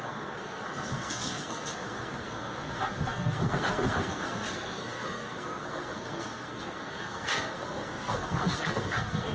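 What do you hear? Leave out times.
Small dogs romping on a couch.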